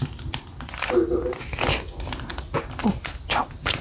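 Folded origami paper rustling and crinkling faintly in short crackles under the fingers as the paper cicada is pressed flat and its loose middle is stuck down.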